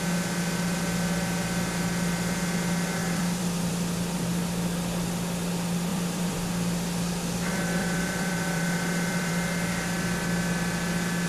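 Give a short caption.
Doosan DNM 5700L CNC vertical machining center milling titanium with a Dual Lock radius cutter under flood coolant: a steady hum of the spindle and cut over a hiss of coolant spray.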